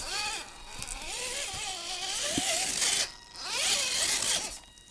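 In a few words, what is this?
RC car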